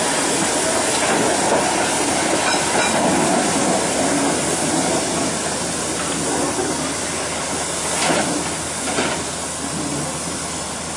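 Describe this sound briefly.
Industrial steam saddle-tank locomotive working in the yard.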